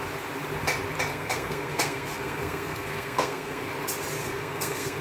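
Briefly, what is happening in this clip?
A dog eating rice from a stainless-steel bowl: irregular short clicks and clinks of its teeth and muzzle against the bowl, over a steady background hum.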